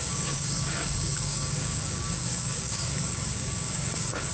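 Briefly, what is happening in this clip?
Outdoor ambience: a steady high insect trill over a low hum.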